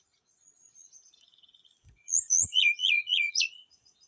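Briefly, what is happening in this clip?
Brown-chested jungle flycatcher (sikatan rimba dada coklat) singing in short bursts of rapid, high twittering notes.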